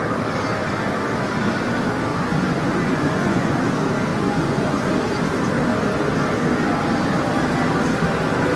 pachinko parlor
Pachinko is a Japanese gaming device used for amusement and prizes.
Setagaya, Sakurashinmachi, ２丁目１０ 都道427号線